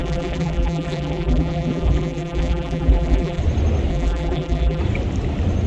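Steady rush of flowing river water with a low rumble underneath.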